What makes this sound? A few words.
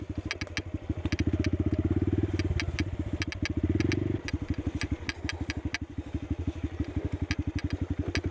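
motorcycle engine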